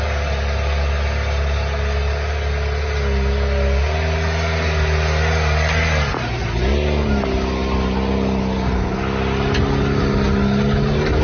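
Rock-crawler buggy's engine running under load as it climbs, its revs stepping up and down, with a brief drop and pickup about six seconds in. A few sharp clicks are heard over it.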